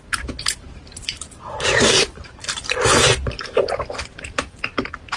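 Close-miked eating of soft pig brain: small wet mouth clicks and chewing throughout, with two long rushes of breath about one and a half and three seconds in, blowing through pursed lips to cool the hot food.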